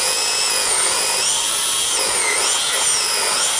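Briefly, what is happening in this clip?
Bench drill press boring a 19 mm hole into a wooden block with a Forstner bit.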